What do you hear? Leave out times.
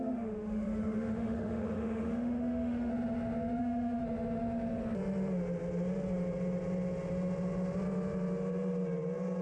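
An FPV racing quadcopter's brushless motors and propellers in flight, recorded by the camera on board.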